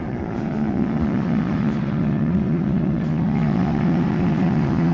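Ditch Witch HX30 vacuum excavator's engine running steadily, getting a little louder about half a second in.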